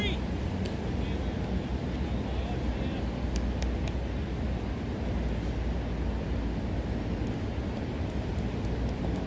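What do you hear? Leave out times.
Steady low rumble of outdoor ambience, with faint, scattered shouts and voices of players on the field.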